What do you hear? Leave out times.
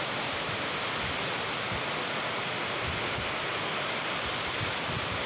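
Heavy rain pouring steadily onto the ground and roofs, an even hiss.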